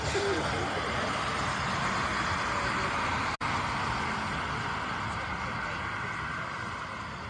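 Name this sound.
outdoor ambience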